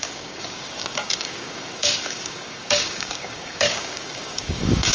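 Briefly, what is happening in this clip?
A blade chopping into a bamboo stick: about six sharp strokes at uneven intervals.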